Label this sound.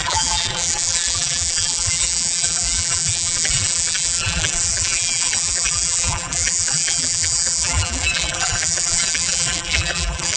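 insects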